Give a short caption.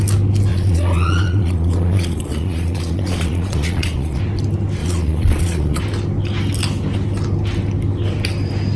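Person biting and chewing fried chicken, with many short crunches and mouth clicks scattered throughout, over a steady low hum.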